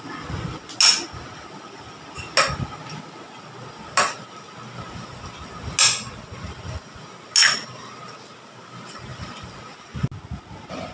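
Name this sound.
cooking pot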